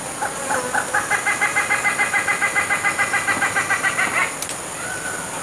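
A bird calling: one short note repeated about three times a second, then speeding up and getting louder before it stops about four and a half seconds in.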